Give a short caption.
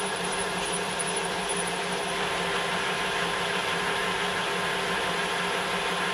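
Small metal lathe running at a steady speed while machining a small steam-engine piston.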